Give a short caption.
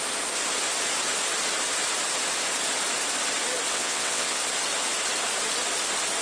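Steady, even hiss with a faint high whine on top and no rhythm or knocks: the background noise of an old film soundtrack, with no distinct machine clatter.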